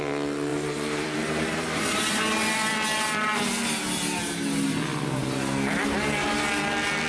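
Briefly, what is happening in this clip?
Two-stroke Yamaha F1ZR race motorcycles revving hard around the track. The engine pitch climbs through each gear and drops at every shift, over and over.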